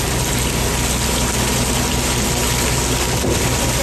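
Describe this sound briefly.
Steady rushing, rain-like noise of water over a low engine hum.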